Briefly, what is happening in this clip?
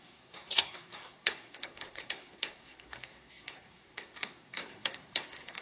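Irregular light clicks and scrapes of a hand tool working old thermal paste off a PS4 Slim's processor chip.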